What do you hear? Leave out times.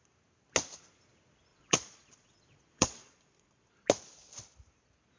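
Ozark Trail 18-inch machete chopping into solid wood on the ground.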